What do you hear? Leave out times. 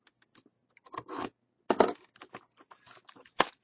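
Handling of trading-card packaging: a cardboard hobby box with plastic wrap being opened and its small boxed packs pulled out and set on a table, giving scattered clicks, taps and rustles.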